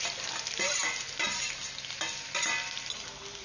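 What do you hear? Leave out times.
Chopped onion and green chillies sizzling in hot oil in a steel kadai, with a steel ladle scraping and clicking against the pan as it is stirred.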